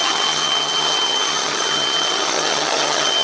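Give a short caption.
Cordless stick vacuum cleaner running steadily: a continuous rushing airflow with a steady high motor whine.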